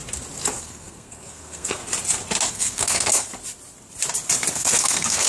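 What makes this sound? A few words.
shopping bag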